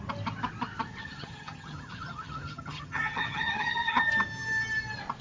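Gamefowl clucking, with a rooster crowing: a faint long call in the first half, then a louder, held crow from about three seconds in.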